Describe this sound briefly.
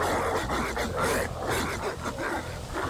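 Dogs barking steadily, the barks running into one another without a break.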